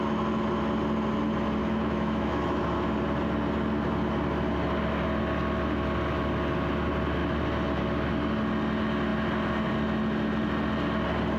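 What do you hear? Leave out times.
Light aircraft's piston engine and propeller droning steadily in flight, heard from inside the cabin.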